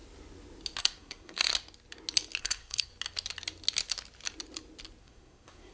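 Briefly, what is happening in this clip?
Plastic eyeglass frames clicking and rattling against one another as another pair is opened and pushed on over the glasses already worn.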